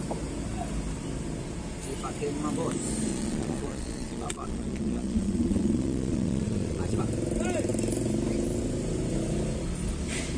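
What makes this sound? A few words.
vehicle interior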